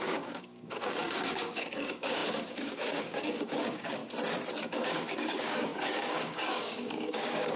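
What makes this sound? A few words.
frost scraping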